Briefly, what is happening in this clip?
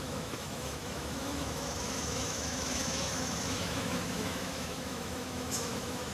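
Many honeybees buzzing at a hive entrance: a steady hum, with single bees' buzz rising and falling in pitch as they fly close by. A few sharp clicks.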